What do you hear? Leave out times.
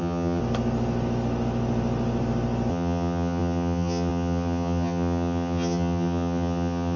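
Steady low electrical hum with a few faint, separate computer mouse clicks spread through it.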